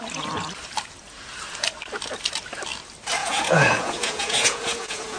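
Free-range hens clucking softly around feed basins, with light taps and clicks of pecking. About three seconds in comes a louder stretch of rustling noise with a short low falling call.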